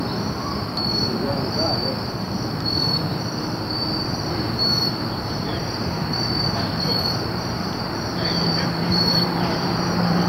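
Crickets chirping faintly in a steady, high, pulsing rhythm, a little over one chirp a second, with a low hum rising slightly in the last few seconds.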